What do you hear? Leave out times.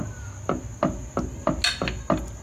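Metal knife cutting through a soft, rabri-soaked sponge cake in a glass dish, its blade knocking on the bottom of the dish in a run of short taps.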